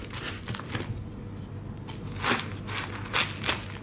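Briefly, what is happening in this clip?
Kitchen knife sawing through crusty air-fried bread topped with melted cheese: a run of crisp crunches and crackles as the toasted crust breaks under the blade.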